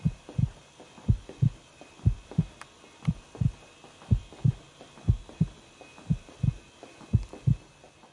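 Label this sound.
heartbeat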